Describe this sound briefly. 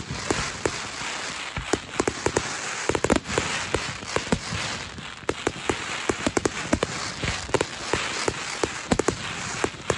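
Fireworks finale barrage.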